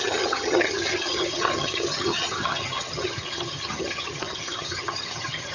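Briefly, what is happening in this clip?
Sliced red onions frying in hot ghee and oil in an aluminium pressure cooker.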